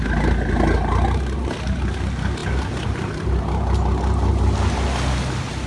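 Inboard engine of a motor yacht idling as it manoeuvres at low speed, a steady low drone.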